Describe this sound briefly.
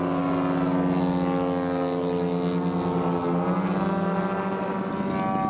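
Engine and propeller of a radio-controlled aerobatic airplane in flight, a steady buzzing drone whose pitch rises and falls as it flies.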